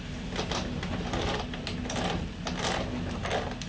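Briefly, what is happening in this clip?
Pliers working a stiff fastener on a motorcycle's clutch lever bracket: irregular sharp metallic clicks and scrapes of the steel jaws on the metal parts.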